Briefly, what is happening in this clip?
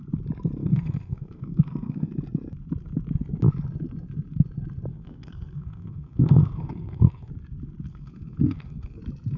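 Muffled underwater noise picked up by a camera held underwater: a low rumble with irregular thumps and knocks.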